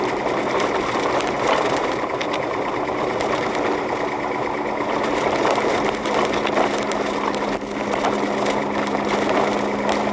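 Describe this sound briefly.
A car driving on a snow-covered road, heard from inside the cabin: a steady engine hum with frequent irregular clicks and crackles.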